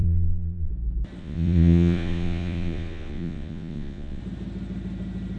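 2005 Land Rover LR3's 4.4-litre V8 running with no exhaust fitted, with that open V8 exhaust sound. Heard from inside the cab at first, then from outside; about one and a half seconds in it revs up briefly and drops back to a steady idle.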